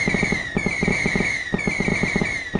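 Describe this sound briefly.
Fireworks going off in a dense, near-continuous run of bangs and crackling pops, mixed with many short falling whistles.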